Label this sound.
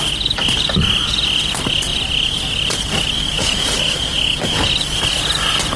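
cricket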